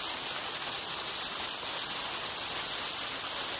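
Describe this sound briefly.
Fountain water splashing steadily into its basins, a constant even rush with no breaks.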